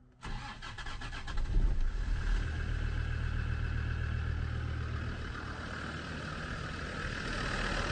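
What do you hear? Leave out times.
Land Rover Td5 2.5-litre five-cylinder turbodiesel starting from cold.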